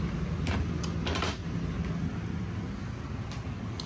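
Cabinet door in an RV being handled: a few sharp clicks and knocks in the first second and a half, the loudest about one and a half seconds in. A steady low hum runs underneath.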